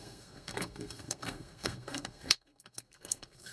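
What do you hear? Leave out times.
Irregular clicks and knocks of metal hose clamps and rubber hoses being worked by hand as the coolant hoses are pulled off the water pump of a Volvo Penta 5.0 GXI V8 marine engine.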